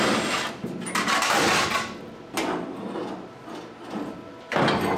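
Milwaukee Fuel cordless impact tool running in several short bursts as it backs out the bolts of a rusty steel pickup tailgate, with clunks as the tailgate is handled and lifted off.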